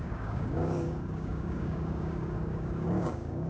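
Dodge Charger Scat Pack's 392 HEMI V8 accelerating. The engine note climbs about half a second in and holds steady, then drops back briefly near the end.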